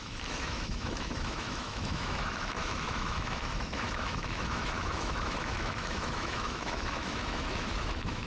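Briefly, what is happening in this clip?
Mountain bike ridden along a dirt trail: a steady rush of wind buffeting the handlebar-mounted microphone, mixed with tyre noise on the dirt and scattered knocks and rattles from the bike over bumps.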